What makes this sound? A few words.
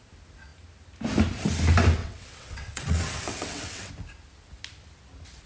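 drawer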